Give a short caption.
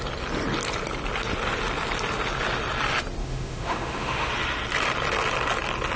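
Stiff-bristled brush scrubbing over a rubber basketball: a steady scratchy rasp.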